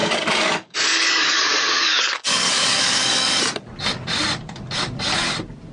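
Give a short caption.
Power drill boring holes through a hard plastic case, running steadily in three runs broken by sudden cuts.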